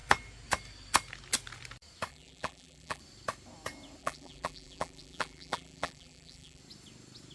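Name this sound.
machete chopping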